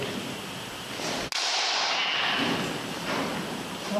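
Kendo sparring with bamboo shinai during dou-strike practice: a sharp hit about one and a half seconds in, followed by a loud, noisy rush of sound as the exchange goes on.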